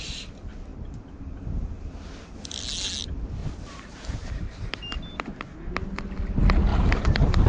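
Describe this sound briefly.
Gusty wind buffeting the microphone, rumbling and coming and going.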